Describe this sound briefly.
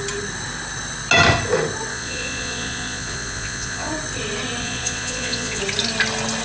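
Water running and splashing in uneven bursts, with a single sharp click.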